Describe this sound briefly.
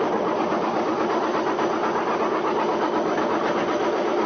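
Small engine of a motorized rail trolley running steadily as the cart rolls along the track, a constant engine hum over the noise of the wheels on the rails.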